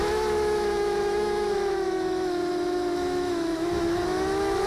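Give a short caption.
Electric motors and propellers of a multirotor drone whining, heard from its onboard camera, several rotors at slightly different speeds.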